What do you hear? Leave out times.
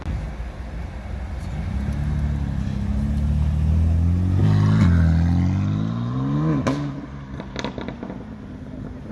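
Sports car engines in the street: one car's engine fades as it pulls away.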